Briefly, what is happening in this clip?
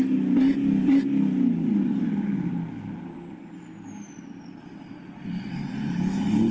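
Duramax 6.6 L V8 turbodiesel in a pickup revved hard while standing still, through a large single exhaust pipe: three bursts of repeated revs, rising and falling, the first the longest, with a thin high whistle that falls in pitch.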